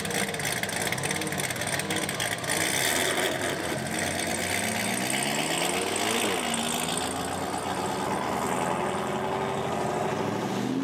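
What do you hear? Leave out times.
Performance car engines idling at a loud, steady level, among them a twin-turbo Lamborghini Huracán V10. About half a dozen short throttle blips rise and fall in pitch over the steady running.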